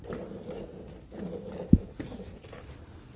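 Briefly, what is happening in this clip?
Cow being hand-milked.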